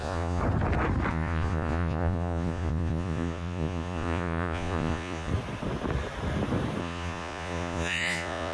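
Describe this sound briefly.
Wind buffeting a handheld phone's microphone in a steady low rumble.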